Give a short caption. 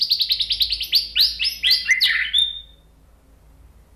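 Male white-rumped shama singing loud bursts of varied, quick whistled phrases with short pauses between them.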